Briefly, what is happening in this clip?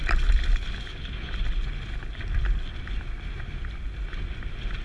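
Mountain bike ridden down a snowy trail, heard from a helmet camera.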